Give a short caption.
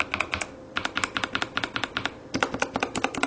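Typing on a Tecware Phantom Plus mechanical keyboard with pre-lubed in-house linear switches: a fast, continuous run of keystrokes, broken by a few short pauses.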